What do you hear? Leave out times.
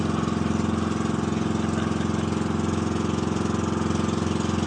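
Engine of a motorized outrigger boat (bangka) running steadily under way, an even drone that holds the same pitch throughout.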